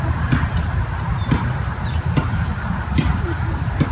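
Five faint, sharp knocks about a second apart over a low background rumble.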